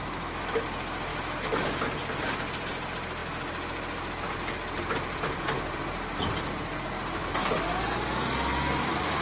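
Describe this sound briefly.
Side-loader garbage truck's diesel engine running steadily while it empties kerbside bins.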